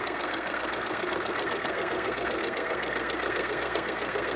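Janome 3160 computerized sewing machine stitching at a steady fast speed, an even rapid rattle of needle strokes that stops just before the end.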